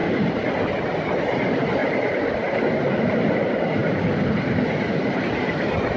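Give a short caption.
A freight train of double-deck car-transporter wagons passing close by at speed.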